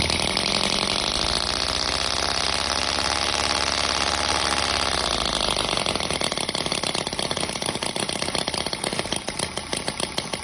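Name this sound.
model engine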